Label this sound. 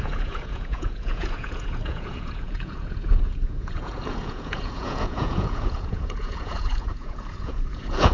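water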